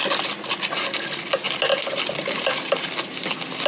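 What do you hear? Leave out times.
Rubber-gloved hands scrubbing the inside of a blender jar with a knitted scrub pad.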